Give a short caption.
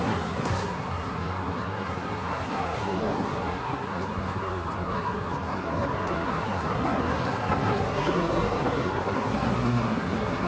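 Steady outdoor background noise: a constant low rumble and hiss with no distinct events, of the kind that distant road traffic gives.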